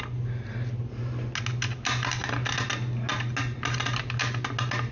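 Sheet-metal electrical access plate on the underside of a garbage disposal being fitted back on, clicking and tapping against the metal housing as its tabs are worked into the slots. The clicks come as a quick, irregular run from about a second in.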